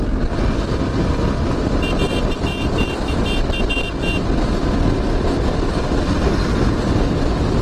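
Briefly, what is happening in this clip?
Heavy wind noise on the microphone over the steady running of a KTM Duke motorcycle's engine at highway speed.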